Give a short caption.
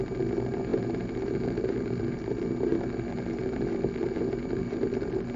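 Water in a glass beaker on a hot plate boiling, close to a rolling boil: a steady low bubbling.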